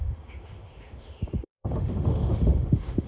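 Outdoor ambience with a few faint bird chirps. Just past halfway it drops out for an instant, then comes back louder with a low wind noise on the microphone.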